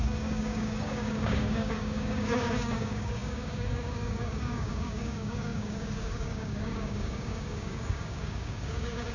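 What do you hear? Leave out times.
Bees buzzing faintly among flowers.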